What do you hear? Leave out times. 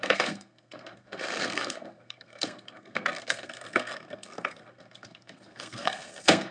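Clear plastic toy packaging being handled and pulled apart: a rigid plastic tray and a plastic bag crinkling, with irregular sharp clicks and crackles.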